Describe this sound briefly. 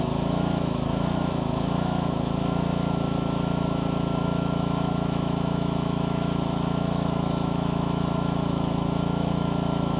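Honda GCV160 single-cylinder engine running steadily, driving a Troy-Bilt pressure washer's pump as water sprays from the wand.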